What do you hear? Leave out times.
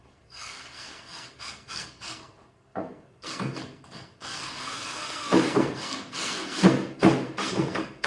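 Cordless drill run in a string of short trigger bursts, boring into a wooden board.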